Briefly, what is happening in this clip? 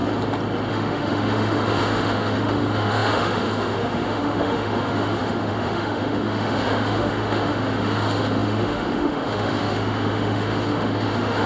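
Boat engine running steadily underway with an even low hum, over the wash of water along the hull and wind on the microphone.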